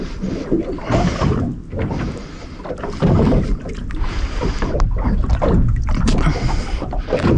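Water lapping and slapping against the hull of a small fishing boat, coming in irregular surges, with a few light knocks.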